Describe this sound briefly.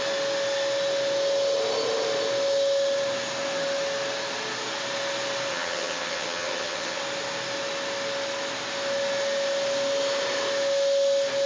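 Round wall sander hooked to a dust-extraction vacuum, running steadily with a constant whine over a motor hiss.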